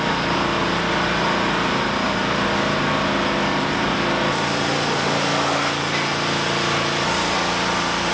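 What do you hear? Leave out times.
Pressure washer running, its water jet spraying a car's wheels and lower body: a steady hiss of spray over the hum of the pump.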